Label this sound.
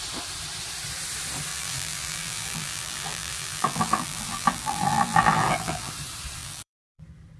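frying food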